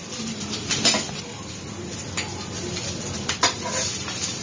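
Oiled egg-and-vegetable paratha sizzling steadily on a flat iron tawa, with about three sharp clicks of a spatula against the pan.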